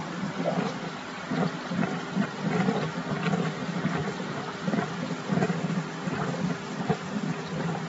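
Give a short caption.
Koi pond airlift gurgling: air-lifted water surging up the PVC pipe and splashing into the filter chamber, an irregular, continuous burbling.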